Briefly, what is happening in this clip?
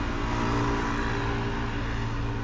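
Street traffic.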